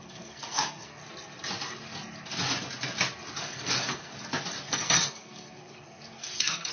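Metal cutlery and dishes clinking and clattering irregularly in a stainless steel sink during hand dishwashing, over a faint running tap.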